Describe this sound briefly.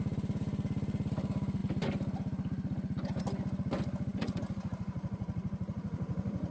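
Small petrol engine of a backyard ride-on railroad train running steadily as it hauls a loaded gondola along the track.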